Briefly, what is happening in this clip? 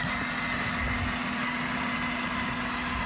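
Remote-controlled model tank driving through snow.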